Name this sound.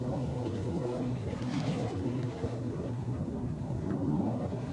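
waves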